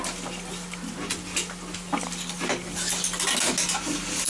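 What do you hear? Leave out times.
Hands threading tape on an AKAI 4000DS MK-I reel-to-reel recorder: scattered small clicks and taps from the reels and tape path.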